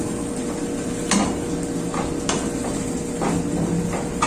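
Chile sauce sizzling in a frying pan while a slotted spatula stirs it, with a few light scrapes and taps of the spatula against the pan.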